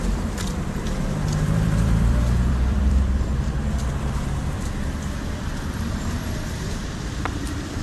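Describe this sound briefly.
Road traffic.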